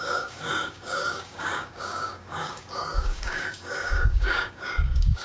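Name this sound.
breathing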